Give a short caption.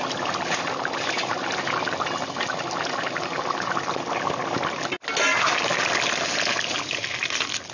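Snail curry boiling and bubbling in a large aluminium wok, with a metal ladle stirring it and clinking against the pan.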